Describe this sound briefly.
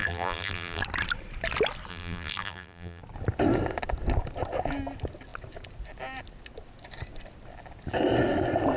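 Water sloshing and gurgling as a swimmer moves at and under the surface, coming in irregular bursts with quieter stretches between.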